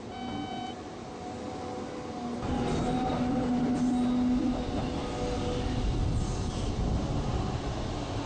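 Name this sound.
excavator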